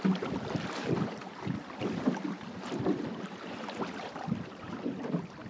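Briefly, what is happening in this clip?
Water rushing and slapping along the hull of a plywood Goat Island Skiff sailing fast in a good breeze, with wind buffeting the microphone.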